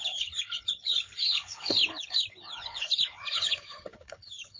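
A flock of young chickens peeping: many short, high, down-slurred chirps overlapping, with a brief lull about four seconds in.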